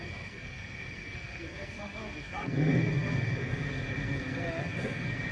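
Twin-engined Dassault Rafale Marine jet fighters running on the runway before takeoff. Their turbofans give a steady high whine, and a low rumble grows markedly louder about three seconds in.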